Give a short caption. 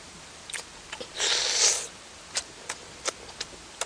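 Close-up eating sounds.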